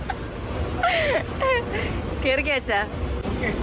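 Short bursts of people's voices over a steady low rumble of road traffic.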